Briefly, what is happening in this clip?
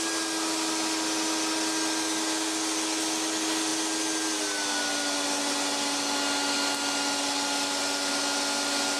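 Hoover Turbo Power 1000 upright vacuum cleaner's motor running with a steady whine. Its pitch steps down and back up several times as its AutoSense control switches between power settings.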